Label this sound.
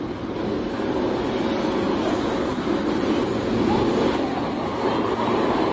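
helicopter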